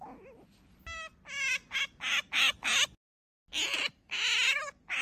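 Asian small-clawed otter squeaking: a string of short, high-pitched chirping calls in quick succession, breaking off about midway, then another run of loud squeaks.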